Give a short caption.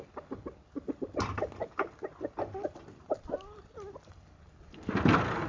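Chicken feed scooped from a bin with a cut-down plastic jug.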